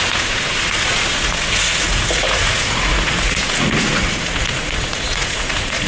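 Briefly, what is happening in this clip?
Fish roe frying in oil in an aluminium wok over a low wood fire: a steady sizzle with frequent small pops and clicks, while a steel ladle stirs the mixture.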